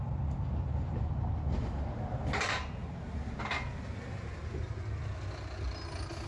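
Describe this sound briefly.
City bus engine running close by, a steady low engine sound with passing street traffic.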